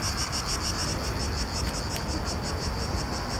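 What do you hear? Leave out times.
Insects chirring in a steady, high, fast-pulsing trill, with a low rumble of wind underneath.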